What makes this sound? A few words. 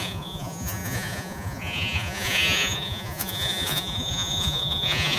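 insect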